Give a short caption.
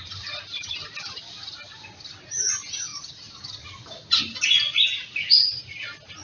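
A colony of zebra finches calling.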